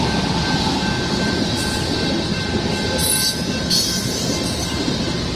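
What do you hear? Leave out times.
Railroad crossing bell ringing in a steady pulse while a BNSF freight approaches.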